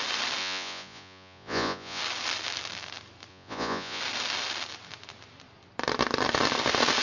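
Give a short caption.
Swinenado 182-shot consumer firework cake firing.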